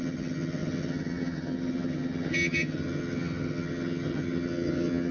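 Yamaha XT250's single-cylinder four-stroke engine running steadily under the rider as the motorcycle cruises along. Two short high beeps sound about two seconds in.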